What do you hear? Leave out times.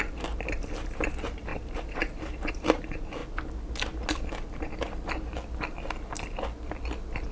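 Close-up crunching and chewing of crisp deep-fried Korean twigim (battered shrimp and vegetable fritters).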